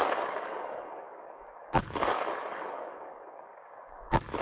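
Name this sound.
revolver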